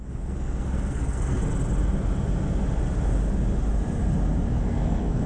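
Car driving along a sealed road, heard from inside the cabin: a steady, loud rumble of tyre, engine and wind noise that fades in from silence just after the start.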